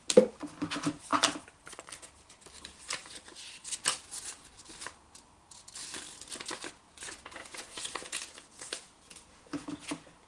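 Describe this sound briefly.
Paper and cardboard being handled: printed manuals and cards rustling, sliding and tapping as they are taken out of a product box, with scattered sharp clicks and short rustles.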